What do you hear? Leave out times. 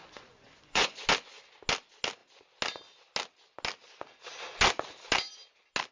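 Pistol shots in a competition course of fire: a long run of sharp reports, many fired as quick pairs, in groups broken by short pauses.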